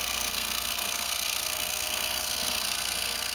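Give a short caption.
Benchtop scroll saw running and cutting a curved outline in a thin wooden board, a steady machine noise with a constant hum.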